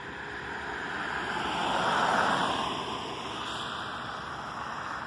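A car passing along the road, its noise swelling to its loudest a little over two seconds in, then fading as it goes by.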